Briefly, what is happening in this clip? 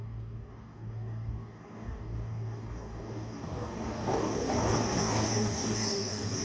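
A train running, with a steady low engine or motor hum.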